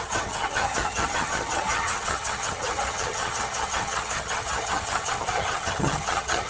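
Gasoline sloshing and the internal parts rattling inside a refrigerator's hermetic compressor as it is shaken hard by hand, ports stopped with fingers, in a fast, even rhythm. This is flushing black, contaminated oil out of the compressor. There is a low thump about five and a half seconds in.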